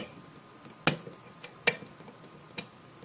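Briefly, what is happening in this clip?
Lock pick and tension wrench working the pin tumblers in the keyway of an antique four-pin Yale push padlock: sharp metallic clicks and ticks at irregular intervals.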